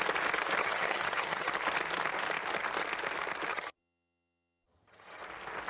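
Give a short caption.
Studio audience applauding after a band number.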